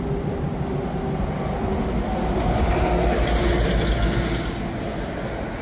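A road vehicle passes, swelling and fading around the middle, over a steady rumble of wind on the microphone and ocean surf.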